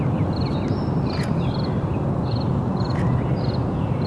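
Birds chirping in the background: short rapid trills and quick falling notes, repeated every half second or so, over a steady low outdoor hum, with a few faint ticks.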